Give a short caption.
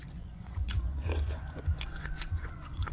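Close-up eating of spicy fried snails: steady chewing with sharp clicks of shells and a small metal pin, and about three louder sucking noises as snail meat is drawn from the shells.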